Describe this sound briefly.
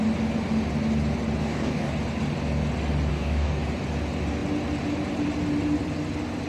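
Floating crane's deck machinery running loudly and continuously while the anchor is heaved up, with several engine tones shifting up and down in pitch over a low throb that comes and goes.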